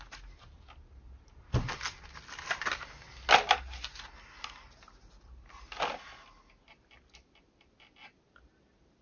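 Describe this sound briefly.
Hard clear plastic clamshell packaging being worked open by hand to free an M.2 SSD.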